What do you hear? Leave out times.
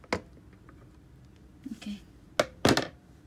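Sharp plastic clicks, snaps and scrapes as a flat screwdriver and fingers pry open a smoke alarm's battery compartment door. There are several separate knocks.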